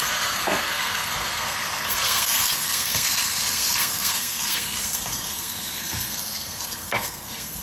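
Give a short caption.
Raw minced beef sizzling in hot oil in a frying pan as it is tipped in and stirred with a wooden spatula.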